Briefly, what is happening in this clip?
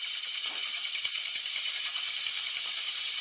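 A gouge cutting the outside of a spinning wooden bowl on a lathe, a loud steady hiss of shavings coming off.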